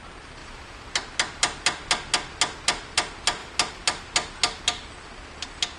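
A hammer tapping an old wheel bearing used as a driver, seating a new axle seal into a Ford 8.8 rear axle housing, metal on metal. About half a second in comes a quick, even run of about fifteen light taps, roughly four a second, followed by a few scattered taps near the end.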